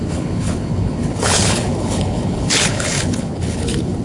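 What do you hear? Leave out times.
Handling noise from a camera being knocked over and falling: rustling and scraping with a few sharp knocks.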